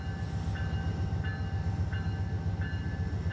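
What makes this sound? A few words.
passenger train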